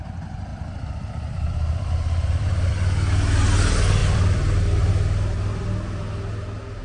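A motor vehicle driving past: engine and tyre noise build to a peak about three and a half seconds in, then fade away.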